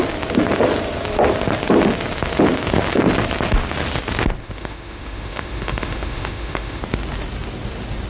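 Footsteps on a hard floor, about one every half second, ending in a louder knock about four and a half seconds in. After that there is only the faint hiss and crackle of an old optical film soundtrack.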